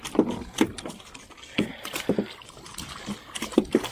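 Irregular hollow knocks and slaps on a fiberglass boat, about eight in all, some coming in quick pairs.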